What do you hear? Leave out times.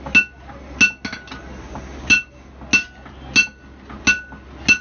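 Blacksmith's hand hammer beating a steel cleaver blade on an anvil.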